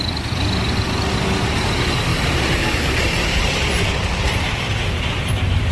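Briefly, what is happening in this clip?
Road traffic passing close by: a truck's engine and tyres with cars and motorcycles.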